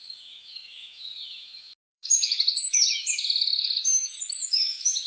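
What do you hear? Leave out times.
Kitchen sponge dabbing paint onto a canvas.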